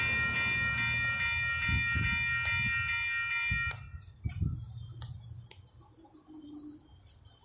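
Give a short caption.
Amtrak Capitol Corridor bilevel passenger cars rolling past a grade crossing.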